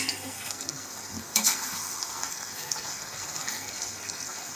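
Spiced chicken masala sizzling in a hot kadai while a perforated ladle stirs it. About one and a half seconds in, water poured into the pan sets off a sudden louder hiss, which settles into a steady sizzle as the curd gravy heats.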